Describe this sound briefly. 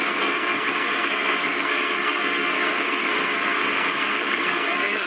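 Loud, steady machinery noise of a ship's engine room, an even wash of sound with a faint steady tone running under it, unchanged throughout.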